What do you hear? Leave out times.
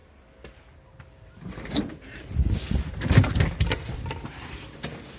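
A glass storm door and the front door behind it being opened by hand: a run of handle and latch clicks, knocks and rattles.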